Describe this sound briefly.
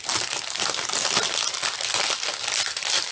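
Small plastic bags of diamond painting drills crinkling and rustling as they are handled and packed back into the kit, a continuous run of quick irregular crackles.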